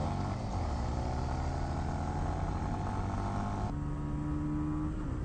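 Honda CB350 RS and TVS Ronin 225 single-cylinder motorcycle engines at full throttle in a drag race, heard from onboard with heavy wind rush. The engine note climbs steadily, then about three and a half seconds in it cuts to the other bike running at a steadier pitch.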